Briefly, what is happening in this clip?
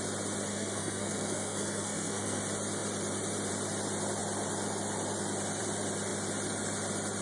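Farm engine running steadily to drive a grain auger that is unloading shelled corn from a truck: an even, unchanging mechanical drone with a low hum.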